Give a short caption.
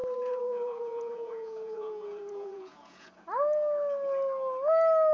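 Rottweiler howling. First come three long howls that slowly fall in pitch.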